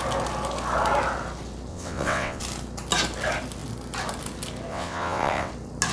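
Slotted spatula stirring bulgur wheat and green lentils in a pot of stock, with irregular wet scraping strokes and a few light knocks against the pot.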